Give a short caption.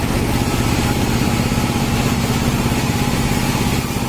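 Band sawmill running steadily with a constant machine hum while pine logs are pushed through the blade.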